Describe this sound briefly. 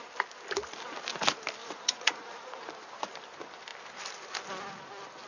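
Spinning fishing reel and line as a lure is cast and reeled back in.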